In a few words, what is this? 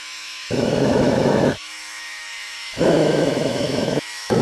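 hair clippers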